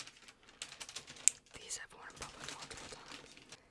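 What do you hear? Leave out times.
Close-miked rustling and crinkling of shoebox paperwork and packaging being handled.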